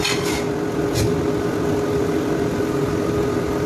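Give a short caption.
Shrimp sizzling in a stainless steel wok while a metal spatula stirs them, clinking and scraping against the pan at irregular intervals. A steady hum runs underneath.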